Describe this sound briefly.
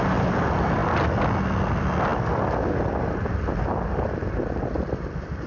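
Motorcycle engine running while riding.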